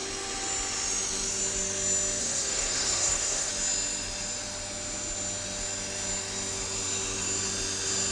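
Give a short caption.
Align T-Rex 450 Pro electric RC helicopter in flight.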